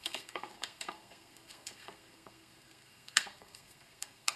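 Paper and cardstock handled by hand: light scattered ticks and rustles as a paper cut-out held by adhesive dots is peeled up and pressed down on a card, with two sharper clicks, the louder about three and a half seconds in.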